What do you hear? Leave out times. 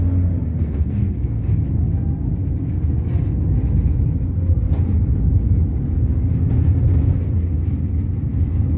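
Steady low engine and road rumble heard from inside a moving road vehicle.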